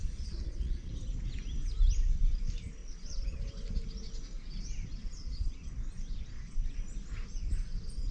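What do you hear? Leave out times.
Many birds chirping and calling at once in a steady chorus, with wind rumbling on the microphone underneath.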